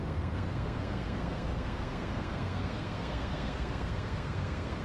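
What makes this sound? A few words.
stream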